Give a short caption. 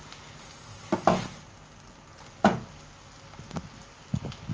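Bread slices toasting in a pan greased with olive oil, with a faint, steady sizzle. A few short taps and knocks break in as the slices are pressed and moved around the pan by hand.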